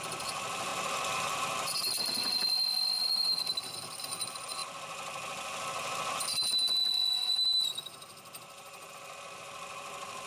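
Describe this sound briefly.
Mini lathe running, its motor and gears whining steadily, while a boring bar cuts a 30 mm bore in a chromed brass workpiece.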